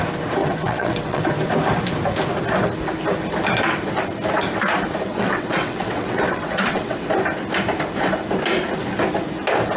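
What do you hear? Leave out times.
Bosch Serie 4 VarioPerfect washing machine with EcoSilence Drive on its main wash, running quietly: faint, irregular soft clicks and splashes of water and laundry tumbling in the drum.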